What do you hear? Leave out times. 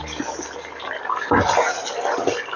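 A wooden spoon stirring mutton chops and yogurt in a metal pot: wet squelching with several knocks of the spoon against the pot.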